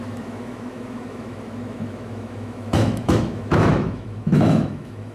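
A meat cleaver chopping through a crocodile tail onto a cutting board: four heavy chops in quick succession, starting about two and a half seconds in.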